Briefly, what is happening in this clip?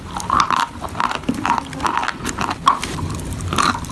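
A person biting into and chewing a block of white chalk close to the microphone: a continuous run of sharp, crisp crunches as pieces snap off and are ground between the teeth.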